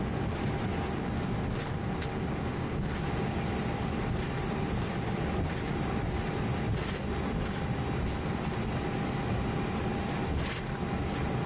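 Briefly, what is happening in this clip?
Airbus A321 taxiing with its engines at idle, heard from the cockpit: a steady rumble and hiss with a faint constant hum, broken by a few short knocks.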